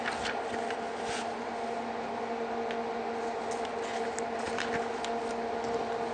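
Paper rustling from an instruction booklet's pages being turned, with light clicks from small plastic jig parts handled on a workbench, over a steady low electrical hum.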